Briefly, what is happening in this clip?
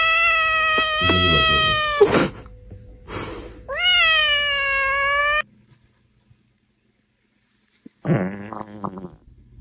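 A kitten meowing: two long, drawn-out meows, the first falling slightly in pitch.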